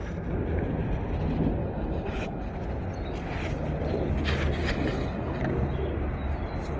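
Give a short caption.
A dog crunching and gnawing on a dried cow ear, with irregular sharp crunches over a steady low rumble.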